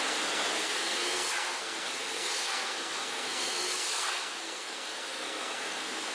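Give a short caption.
80-litre, 3200 W three-motor commercial wet and dry vacuum cleaner running loudly with a steady whine.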